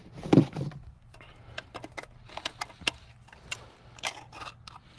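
12-gauge shotgun shells being loaded by hand into an FD12 box magazine: a string of irregular clicks and snaps as each shell is pressed in.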